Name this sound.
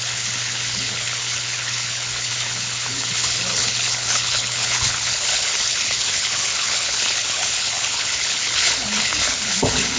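frying pan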